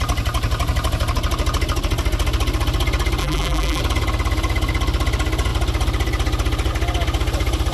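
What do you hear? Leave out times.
Farm tractor's diesel engine running steadily with a fast, even beat while the tractor, stuck in wet sand, tries to drive out on its rear cage wheels.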